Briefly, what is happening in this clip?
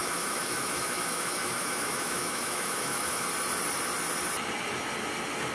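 Stand mixer motor running steadily, a constant machine drone.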